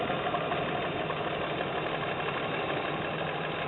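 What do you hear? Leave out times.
Tractor engine running hard.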